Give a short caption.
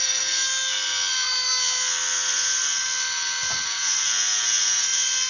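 Dremel rotary tool with a metal grinding wheel running at a steady high-pitched whine, with a grinding hiss as it sharpens the bevel of a steel lawnmower blade.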